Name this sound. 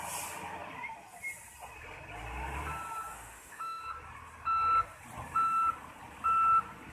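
wheel loader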